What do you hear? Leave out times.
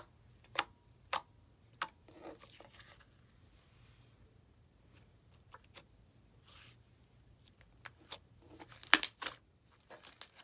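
Slime being poked, pressed and stretched by fingers, giving irregular sticky clicks and pops.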